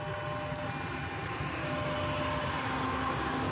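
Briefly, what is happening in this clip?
Horn of a CC 201 diesel-electric locomotive sounding in short blasts as a passenger train approaches.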